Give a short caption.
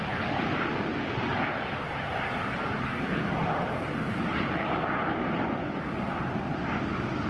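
Twin rear-mounted Pratt & Whitney JT8D turbofans of a McDonnell Douglas MD-88 running at takeoff thrust during the takeoff roll: a loud, steady jet noise with a faint steady whine.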